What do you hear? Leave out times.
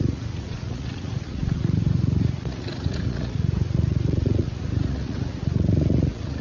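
A domestic cat purring close to the microphone.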